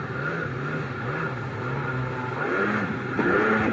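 Two-stroke engine of a 1998 Kawasaki SXi Pro stand-up jet ski running, its revs rising and falling again and again as the rider works the throttle.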